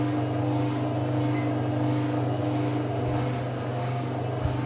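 Electric kitchen mixer's motor running with a steady, unchanging hum.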